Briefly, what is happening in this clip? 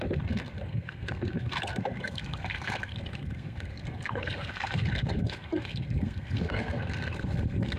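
Wind buffeting the microphone over water lapping and splashing against a small boat's hull, with scattered small knocks and splashes throughout.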